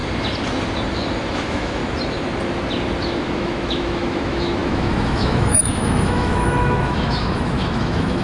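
Steady urban background rumble with birds chirping, short high chirps repeated every second or so. A brief sharp click about five and a half seconds in is the loudest moment.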